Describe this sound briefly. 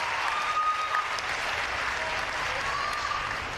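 A large hall audience applauding steadily, with a few drawn-out calls from the crowd rising over the clapping.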